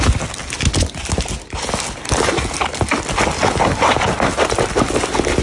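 A rolled diamond-painting canvas being unrolled and handled, its stiff release-paper cover crackling and crinkling in irregular small clicks.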